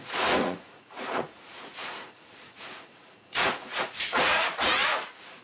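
Heavily distorted, pitch-shifted 'G major' effect audio: harsh, loud noisy bursts in an irregular rhythm, with a brief pitched tone at the start and a quieter stretch in the first half.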